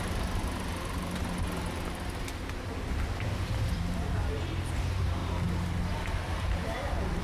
Max Josephstrasse, Mannheim - Kasimir Malewitsch walk, eight red rectangles
after the rain, praying